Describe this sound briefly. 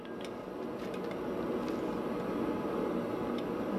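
Hammer blows on glowing wrought iron set on a steel anvil.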